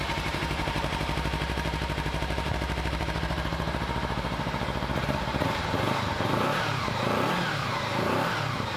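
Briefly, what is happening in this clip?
Kawasaki Ninja 300's 296 cc parallel-twin engine idling steadily.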